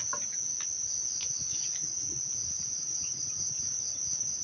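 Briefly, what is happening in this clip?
Steady high-pitched chorus of forest insects, unbroken throughout. A few brief rustles and knocks sound over it.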